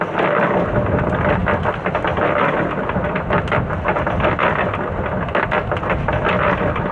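Small electric cement mixer running, its drum turning a dry load of gravel ballast and cement, which tumbles with a dense rattle of sharp clicks over the motor's hum. A few louder clatters come near the end.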